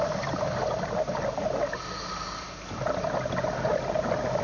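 Underwater scuba breathing: the regulator exhausts a crackling stream of bubbles as a diver exhales. It eases off for about a second near the middle, then bubbles again.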